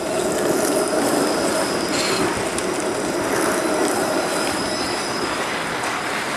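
Bombardier Flexity Outlook low-floor streetcar rolling slowly past on snowy track, a steady running noise of wheels on rail, with a faint thin high squeal from the wheels on the curve of the loop.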